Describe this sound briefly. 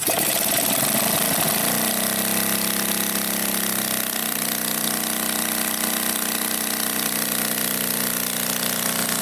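Kolm EZ65 gasoline model-aircraft engine on its first run, started by flipping the propeller by hand: a few sharp sounds.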